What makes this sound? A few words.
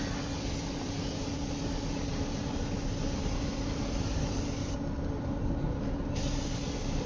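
spray gun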